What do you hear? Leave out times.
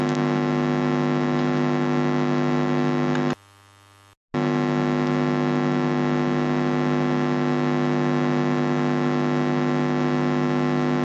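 Steady electrical mains hum with many evenly spaced overtones, strongest in the low range.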